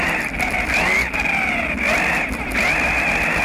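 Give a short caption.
Onboard sound of a radio-controlled buggy driving over gravel. The motor's pitch rises and falls again and again with the throttle, over the noise and rumble of the tyres on loose stones.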